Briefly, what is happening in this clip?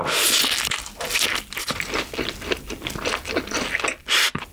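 Close-miked chewing and biting of a cheeseburger: soft bun and patty, with many uneven wet smacks and crunches.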